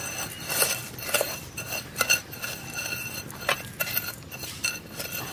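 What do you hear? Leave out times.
A metal ladle stirring and scraping coarse sand around an iron kadai.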